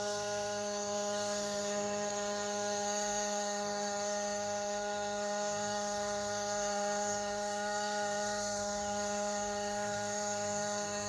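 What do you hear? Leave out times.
Eirobotix D130 X4 hybrid quadcopter in flight, its onboard combustion engine and propellers giving a steady hum made of several even, unchanging tones.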